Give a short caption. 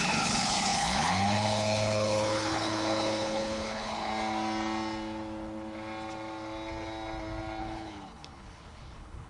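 A large RC airplane's DLE-55 two-stroke petrol engine and propeller in flight.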